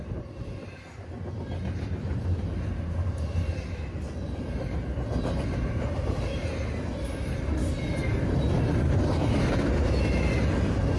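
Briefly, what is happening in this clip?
Double-stack intermodal freight cars rolling past at track side.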